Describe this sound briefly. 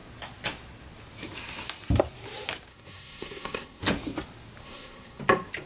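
Vinyl record sleeves being flipped through and handled: a series of clicks and knocks with soft sliding rustles.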